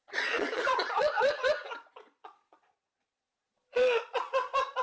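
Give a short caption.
Men laughing hard.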